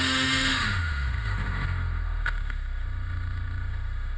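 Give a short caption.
Snowmobile engine running at steady high revs.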